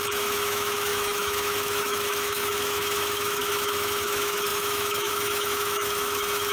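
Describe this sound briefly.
Drill press running steadily at about 580 RPM with a constant hum, its 40 mm toy wheel cutter boring through hardwood, with the steady rush of a blower hose clearing the chips from the cut.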